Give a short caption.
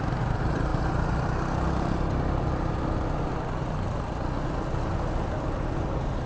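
Motorcycle being ridden on the road: a steady engine drone mixed with road and wind noise.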